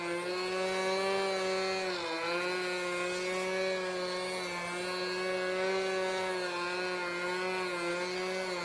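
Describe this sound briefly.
Radio-controlled aerobatic model airplane's motor and propeller running hard while the plane hovers nose-up on its propeller. The pitch dips and climbs again and again as the throttle is worked to hold the hover.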